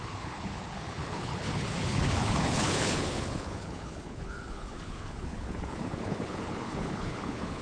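Ocean surf: waves breaking and washing up the sand, with wind buffeting the microphone. A louder rush of surf swells about two and a half seconds in, then settles back.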